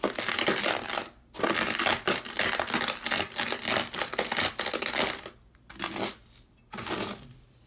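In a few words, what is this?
sand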